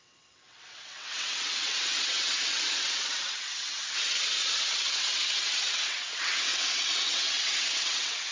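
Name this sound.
steam locomotive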